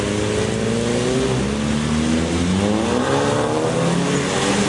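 Several car engines running at once as cars accelerate through a roundabout, their notes climbing and falling with the throttle and overlapping, one rising strongly about three seconds in.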